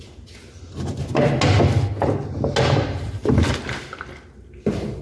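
Knocks and thuds from an old refrigerator being handled: its door and inner compartment bumped and a plastic bottle pulled out, in a run of about five knocks, the sharpest a little over two seconds in.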